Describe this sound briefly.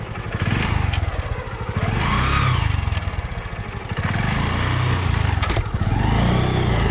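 Motorcycle engine running on the move, with rushing wind on the microphone. The engine note rises and falls several times as the rider changes speed.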